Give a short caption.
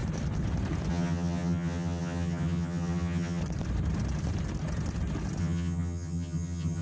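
Car driving on a rough mountain road: steady engine hum with road and tyre noise.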